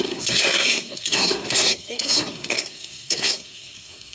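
Steel spatula scraping and stirring egg bhurji around a pan, in a run of short strokes that stop about three and a half seconds in.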